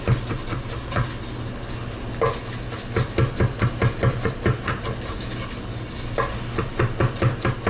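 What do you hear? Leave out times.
Chef's knife mincing garlic on a wooden cutting board: irregular runs of quick knocks as the blade rocks and chops against the wood. A steady low hum runs underneath.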